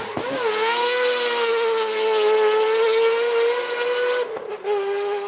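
Naturally aspirated, peripheral-ported 26B four-rotor engine of a Mazda RX-7 FD3S drift car, held at a steady high-revving scream through a long drift. The revs dip briefly about four seconds in and pick up again slightly lower. The sound then falls away sharply near the end.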